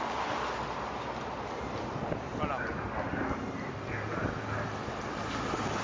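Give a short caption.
Escort motorcycles riding past one after another, engines running steadily under road noise, with people talking nearby.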